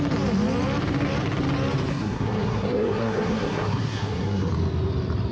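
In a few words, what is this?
race car engine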